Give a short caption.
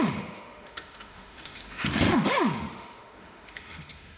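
Cordless impact wrench run in three short bursts, each ending in a falling whine as the motor winds down after the trigger is let go, undoing bolts at the front of a diesel engine block. Small metal clicks between the bursts.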